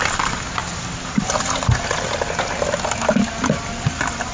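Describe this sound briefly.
Hand work on a diesel fuel filter assembly: scattered light plastic and metal clicks and knocks as the diesel-filled filter bowl is turned and fitted onto the filter head, with a little liquid sloshing.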